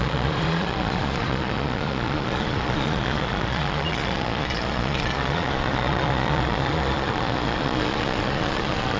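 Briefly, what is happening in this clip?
Diesel engines of vintage semi-trucks running as the trucks pull away and drive past one after another, their pitch rising and falling through the gears, over passing road traffic.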